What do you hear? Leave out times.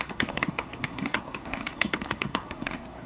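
Fast, continuous typing on a 60% mechanical keyboard with lubed and filmed TTC Bluish White switches, PBT keycaps, an aluminium plate and case foam: a dense stream of key clacks.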